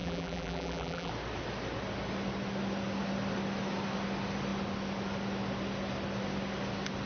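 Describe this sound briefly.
ERSA Versaflow selective soldering machine running.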